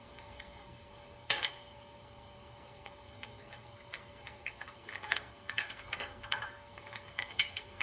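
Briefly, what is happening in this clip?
Lego plastic parts clicking and tapping as a model garbage truck's cart tipper is worked by hand and small toy bins are picked up and set down, in irregular sharp clicks.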